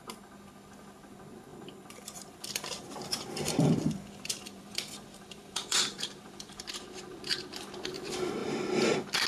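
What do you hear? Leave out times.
Sparse small clicks and taps of a Nokia 6300 mobile phone's parts being handled and taken apart.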